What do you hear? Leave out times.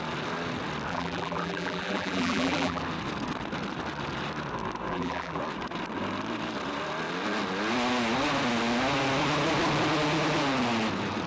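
Engine of a small off-road vehicle under way, its pitch rising and falling again and again as the throttle opens and closes, with wind rushing over the handlebar-mounted microphone.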